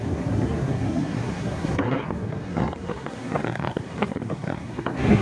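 Strong wind buffeting the microphone over surf breaking on the beach. From about one and a half seconds in, the wind crackles irregularly.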